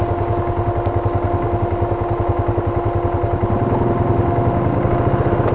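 Polaris Sportsman 570 ATV's single-cylinder engine running at low speed with a rapid, even pulse and a steady whine over it, picking up a little about three and a half seconds in.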